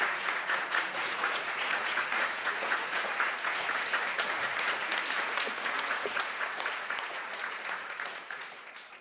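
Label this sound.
applause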